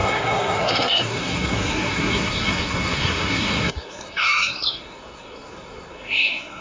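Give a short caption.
Several different birds singing and calling in turn, in short clips that cut abruptly from one to the next, over outdoor background noise. The first clip has quick stepped whistled notes.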